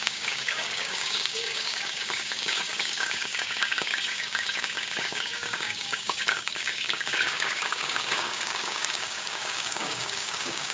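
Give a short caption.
Hot oil sizzling in a wok, with a metal spatula stirring and scraping and now and then knocking against the pan.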